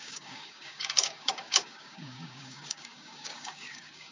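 Scattered light metallic clicks and clinks, about half a dozen, from tow-bar mounting hardware being handled and fitted by hand.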